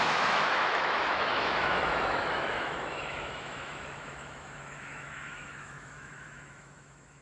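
Defense missile launch: the rocket motor's loud rushing blast right after ignition, dying away steadily over several seconds as the missile flies off, almost gone by the end.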